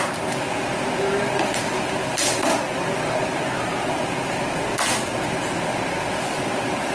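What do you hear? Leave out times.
Large kitchen knife chopping through crispy air-fried pork belly onto a wooden cutting board.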